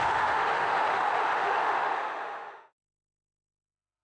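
A steady rushing noise, with no tune or pitch, that fades over the last second and cuts to silence just under three seconds in.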